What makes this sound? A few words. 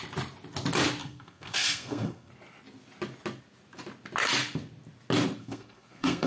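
rifle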